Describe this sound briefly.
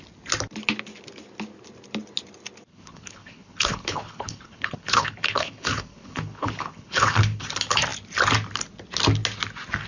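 Glossy slime being pressed and poked by hand, giving sharp wet clicks and pops as trapped air bursts.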